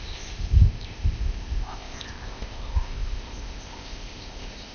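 Open-air rural ambience: an uneven low rumble of wind on the microphone, loudest near the start, with faint, scattered bird chirps.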